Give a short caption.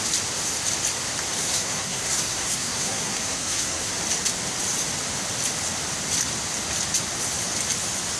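Heavy tropical rain falling on jungle foliage and a muddy trail: a steady hiss scattered with sharp, irregular taps of drops.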